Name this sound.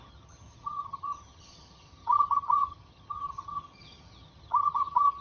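zebra dove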